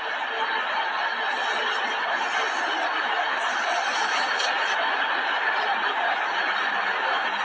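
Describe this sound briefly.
People laughing: a steady stream of snickering and chuckling.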